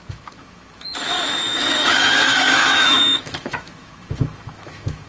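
Cordless drill with a socket bit running for about two seconds, driving a screw-in stud into the rubber sole of a jogging shoe. It runs with a steady high whine that steps up in speed and loudness about a second into the run, then stops. A few light knocks follow as the shoe and drill are handled.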